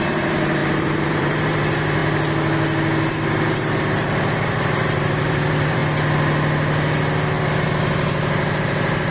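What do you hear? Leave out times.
Steady, loud drone of running machinery in a ship's engine room, with a constant low hum and no change throughout.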